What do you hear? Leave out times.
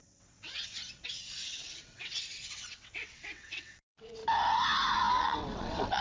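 Light taps on a vehicle's glass from a baboon's hand.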